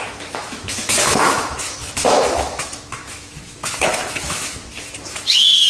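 A training whistle blown once, a steady high-pitched blast about half a second long near the end. It is the whistle cue for a dog's recall into the between-the-legs position.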